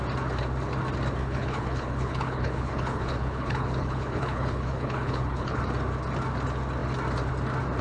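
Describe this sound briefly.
Renault 656 tractor's diesel engine running steadily under load while driving a Renault 100 small square baler through its PTO shaft.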